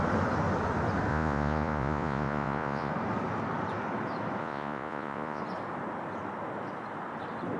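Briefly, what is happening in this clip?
Qatar Airways Boeing 777 on final approach with gear down, its twin GE90 turbofans rumbling as it flies away and the sound fades steadily.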